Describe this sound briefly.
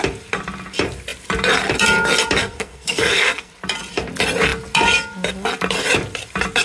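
A metal spoon stirring and scraping vegetables around a nonstick pot in repeated strokes, with a light clink of metal on the pot now and then. Under it the vegetables sizzle in hot oil as they stir-fry.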